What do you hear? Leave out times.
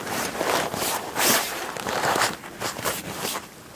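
Handling noises: a metal spoon stirring and scraping in a small metal camp pot, and the rustle and crinkle of tent fabric being folded on sandy ground, with scattered short clicks and scrapes.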